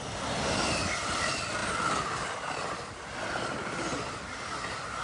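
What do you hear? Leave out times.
NJ Transit double-decker multilevel passenger train passing close at speed.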